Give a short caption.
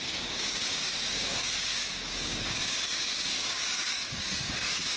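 Steam tank locomotive moving slowly off with a train, giving a loud, continuous hiss of escaping steam.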